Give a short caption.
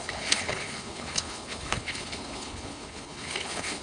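Black disposable gloves being pulled on and worked onto the hands: faint rubbery rustling and crinkling, with a handful of sharp snaps and clicks scattered through.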